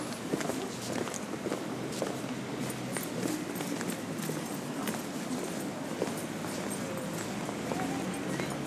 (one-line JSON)
{"title": "praha - namestirepubliky", "date": "2010-11-08 13:11:00", "description": "walking, prague sound", "latitude": "50.09", "longitude": "14.43", "altitude": "206", "timezone": "Europe/Prague"}